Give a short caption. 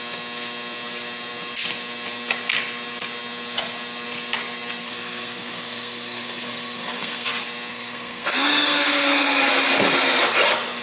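Cordless drill driving small screws.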